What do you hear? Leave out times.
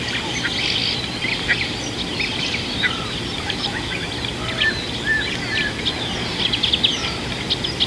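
Wild birds calling all through: many short chirps repeated again and again, with bursts of quick, high twittering trills, over a steady outdoor background hiss.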